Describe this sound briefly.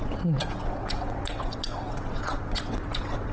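Close-miked eating: biting and chewing food, with many short sharp clicks.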